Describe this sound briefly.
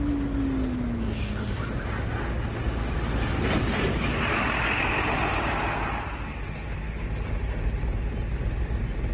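Heavy diesel truck engines running.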